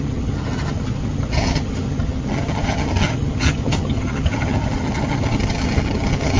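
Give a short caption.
Extra-fine nib of a Faber-Castell Hexo fountain pen scratching across drawing paper in short, irregular strokes, over a steady low hum.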